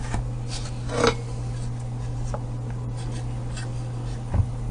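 Hands handling a small amplifier circuit board and its aluminium front panel on a wooden desk: light rubbing and small scattered clicks, over a steady low hum.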